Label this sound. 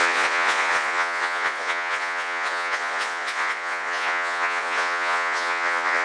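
applause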